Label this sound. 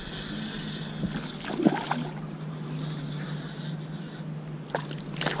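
fish splashing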